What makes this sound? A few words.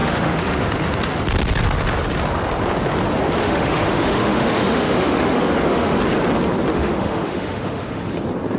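fire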